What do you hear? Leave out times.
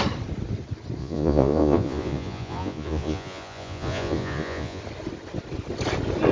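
Wind buffeting the microphone over small waves lapping on a sandy shore.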